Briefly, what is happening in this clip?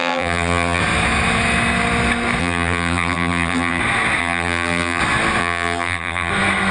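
Ford Fiesta RS WRC rally car's 1.6-litre turbocharged four-cylinder engine at full throttle. After a brief pass-by, it is heard up close on board: the pitch climbs through each gear and drops sharply at each quick upshift, over and over, with tyre and road noise beneath.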